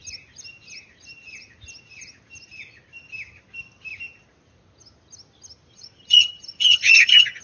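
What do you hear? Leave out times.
Grey francolin calling: rapid series of shrill, repeated notes.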